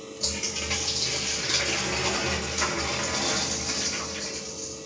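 Starchy water being poured off freshly boiled rice from a steel pot into a dish, a steady pour that starts about half a second in and tapers off near the end.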